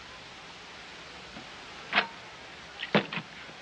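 Short knocks of glassware, a drinking glass handled at a tray holding a water pitcher: one about two seconds in and a brief cluster near three seconds. They sit over the steady hiss of an old film soundtrack.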